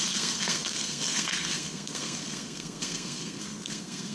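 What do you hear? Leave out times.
Bubble wrap crinkling and rustling as it is unwrapped from a boxed exhaust silencer, with several sharp snaps along the way.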